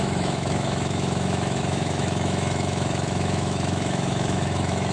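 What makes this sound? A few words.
boat engine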